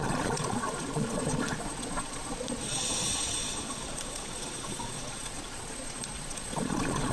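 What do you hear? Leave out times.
Scuba diver breathing through a regulator underwater: a faint hiss on each inhale.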